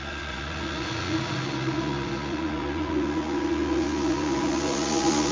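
A steady droning hum with several held tones, slowly growing louder.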